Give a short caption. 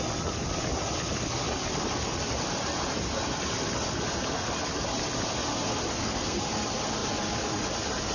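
Motorboat running steadily at speed, its engine mixed with the churning of the wake behind it and steady wind buffeting the microphone.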